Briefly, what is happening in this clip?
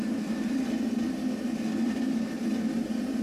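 Blower-fed gas forge running steadily: the electric centrifugal blower hums steadily and the forced-air burner flame burns in the forge chamber, now lit and warming up.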